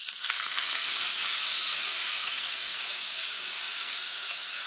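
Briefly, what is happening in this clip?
Eel fillets crackling on a hot miniature cast-iron griddle.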